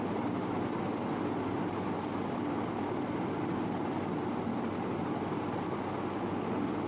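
Steady, even background noise with no voice in it: the room and recording hiss of a mosque's sound system during a silent moment of prayer.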